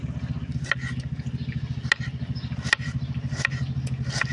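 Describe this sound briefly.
Kitchen knife slicing a red onion on a wooden cutting board.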